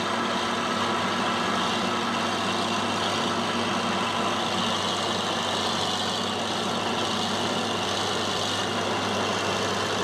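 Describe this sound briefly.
Fiat Allis AD14-C crawler dozer's diesel engine running hard at full power, pulling a heavy levelling blade, heard from inside the cab with a deep rumble.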